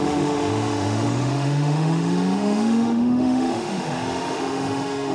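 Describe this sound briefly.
Jeep Cherokee's engine held at high revs with a fast, pulsing wobble as it churns its tyres in deep mud. The revs drop and climb back up several times.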